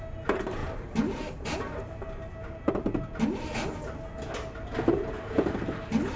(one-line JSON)
{"title": "Sollefteå, Sverige - Deposit of beer cans and bottles", "date": "2012-07-18 19:41:00", "description": "On the World Listening Day of 2012 - 18th july 2012. From a soundwalk in Sollefteå, Sweden. Deposit of beer cans and bottles. Coop Konsum food shop in Sollefteå. WLD", "latitude": "63.17", "longitude": "17.28", "altitude": "24", "timezone": "Europe/Stockholm"}